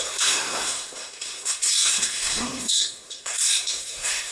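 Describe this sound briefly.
Footsteps of a person walking in slide sandals, with a dog's paws and claws moving on the floor around their legs: a string of irregular short scuffs and clatters.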